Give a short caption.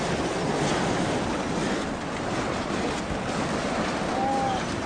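Tsunami surge sweeping through a town: a steady, loud rush of water and debris.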